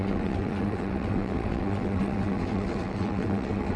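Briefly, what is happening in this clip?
Electric countertop oven running with a steady hum: one constant low tone under an even whir.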